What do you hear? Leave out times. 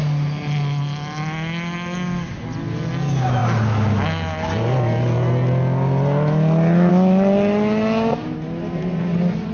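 Subaru Impreza WRX STI rally car's turbocharged flat-four boxer engine driven hard, loud.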